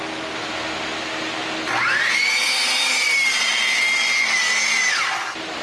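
Electric miter saw motor whining up to speed about one and a half seconds in and held for about three seconds as the blade cuts through a wooden board, then winding down. A steady fan hum runs underneath.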